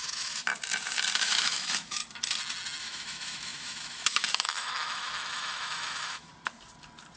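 A bag's worth of loose coins poured and shaken out onto a wooden counter, clinking and rattling against each other. The clatter stops sharply about six seconds in, leaving a few single clinks.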